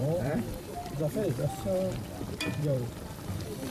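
Tomato-sauce rougail of sausage slices sizzling in a large aluminium pot as a metal spoon stirs it gently, with one sharp metallic clink about two and a half seconds in. Low voices murmur under it.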